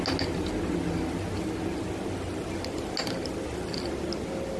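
A small plastic cosmetic sachet being handled and squeezed open by hand, giving a few sharp clicks: two close together just after the start and a louder one about three seconds in. Underneath is a steady low hum.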